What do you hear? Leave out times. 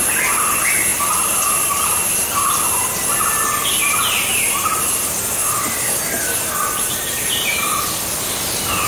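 Tropical jungle ambience with birds calling: short downward-sweeping chirps over a steady run of repeated notes, and a high insect trill.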